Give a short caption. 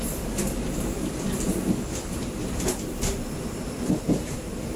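KA Pangrango passenger train's wheels running on the rails, with a steady rumble and scattered clicks.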